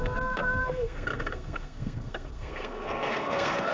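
Dashcam audio at a road crash: a steady held tone for about the first second, crossed by a sharp knock, then steady engine and road noise heard from inside the car, with scattered clicks.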